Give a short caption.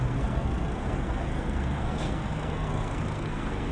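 Steady city road-traffic rumble.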